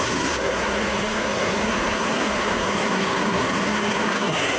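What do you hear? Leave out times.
VANiGO robot vacuum running: a steady whir of its motor and brushes, changing abruptly a few times.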